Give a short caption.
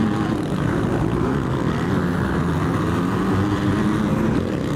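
Several motocross dirt bike engines running hard on a track, their pitch rising and falling as the riders work the throttle.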